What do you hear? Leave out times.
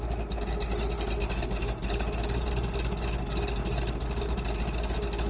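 1970 Plymouth Hemi Cuda's 426 Hemi V8 idling with a steady lope, heard at the rear exhaust tips.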